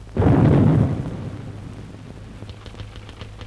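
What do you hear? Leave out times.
Artillery shell explosions on an old film soundtrack.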